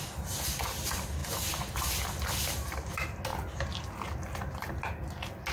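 A spoon stirring a thick yogurt and gram-flour spice paste in a glass bowl: soft squelching with scattered light clicks of the spoon against the glass, one sharper click about halfway through, over a steady low hum.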